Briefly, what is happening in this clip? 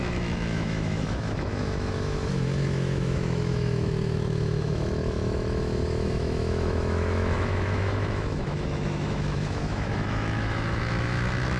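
Hi Speed Infinity 150 cafe racer motorcycle's 150 cc engine running under way.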